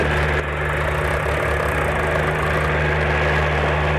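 Eicher tractor's diesel engine running steadily as it pulls a trolley fully loaded with soil. The engine note shifts slightly near the end.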